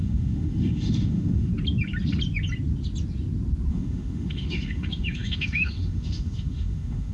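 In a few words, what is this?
bird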